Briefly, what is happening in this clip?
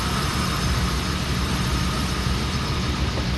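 Metal lathe cutting down an alternator's aluminium drive-end frame, the spindle and chuck running steadily while the tool takes a cut. A steady high tone runs over a low machine rumble, with a few brief hissy swells of the cut.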